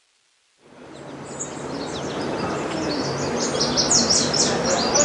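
About a second of silence, then outdoor background noise fades in with many birds chirping: short, high, falling chirps that grow busier toward the end.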